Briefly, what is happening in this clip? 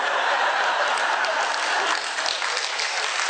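A congregation laughing and applauding together.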